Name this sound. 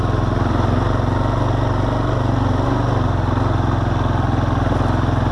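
ATV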